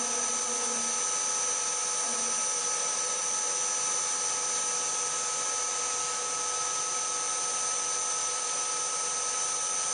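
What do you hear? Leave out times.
Milling machine spindle running steadily with a constant whine while a drill bit is fed down to drill the first hole of a bolt-hole circle in a dial.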